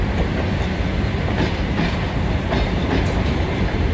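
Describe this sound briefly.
Double-deck passenger coaches of a departing train rolling slowly past: a steady wheel rumble with irregular clicks and clatter of wheels over rail joints.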